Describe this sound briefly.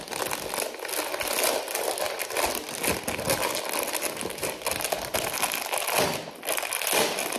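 Plastic packaging crinkling and rustling steadily in the hands as a small wrapped item is turned over and opened, with a few sharper crackles.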